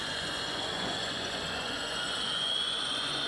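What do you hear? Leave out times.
Electric drive motor and gearbox of a radio-controlled scale army truck whining steadily as it drives.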